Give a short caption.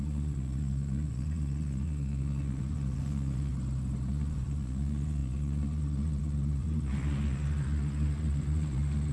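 JCB backhoe loader's diesel engine running steadily under hydraulic load as the backhoe arm digs and swings.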